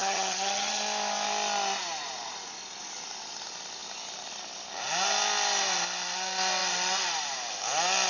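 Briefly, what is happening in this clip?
Two-stroke gas chainsaw carving into a wooden eagle sculpture. It revs up and down as it cuts and falls back to idle several times between cuts.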